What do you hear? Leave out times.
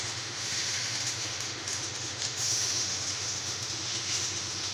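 Batter sizzling in hot oil as it is ladled into the cups of a cast-iron paniyaram pan, with a steady low hum beneath. Two brief knocks.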